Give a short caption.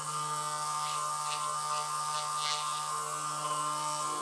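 Handheld percussion massage gun running steadily against a bare upper back, giving an even motor buzz.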